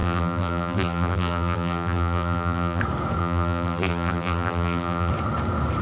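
Hands handling a snack-size Kit Kat bar and its wrapper: light crinkles and small clicks scattered through, with one sharper click a little past halfway, over a steady background hum.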